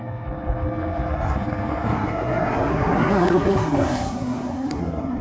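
A car at full throttle passing by on the street: its engine note climbs and grows louder, then drops in pitch as it goes past about four seconds in.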